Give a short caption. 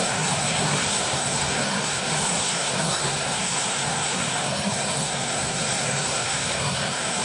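Westland Sea King helicopter running on the ground with its rotor turning: a steady whine from its twin Rolls-Royce Gnome turboshaft engines, two high whistling tones held over the even rush of the rotor and engines.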